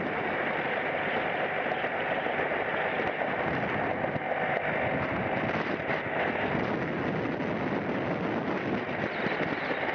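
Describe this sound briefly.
Steady riding noise from a moving BMW F700GS motorcycle: wind rushing over the microphone mixed with the parallel-twin engine running at road speed.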